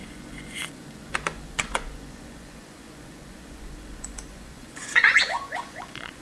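A computer keyboard: a few quick key presses in two short bursts as a six-digit pairing PIN is typed in. About five seconds in comes a short burst of chirping tones.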